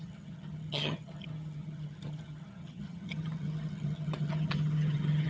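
A motor vehicle engine running close by, a low steady rumble that grows much louder from about three seconds in. It is joined by a few light clicks of wire-stripping pliers working on a cable, and a short breathy sound about a second in.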